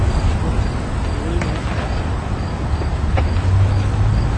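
Insect chirping faintly, repeating about three times a second, over a steady low rumble of open-air ballfield ambience, with a couple of faint clicks.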